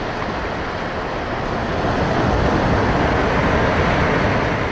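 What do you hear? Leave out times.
Small waves breaking and washing up a sandy beach.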